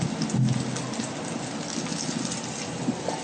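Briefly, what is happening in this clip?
Oil sizzling steadily with scattered light crackles as coated round slices shallow-fry in a pan.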